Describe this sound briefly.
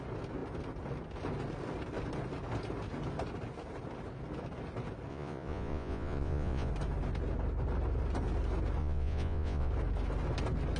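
Rain falling steadily.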